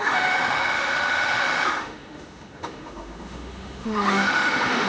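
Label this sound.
cutting machine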